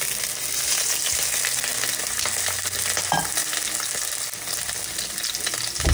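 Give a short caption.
Turkey neck and giblets sizzling as they fry in oil in a nonstick skillet.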